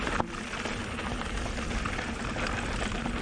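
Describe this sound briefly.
Mountain bike rolling down a rough, loose track.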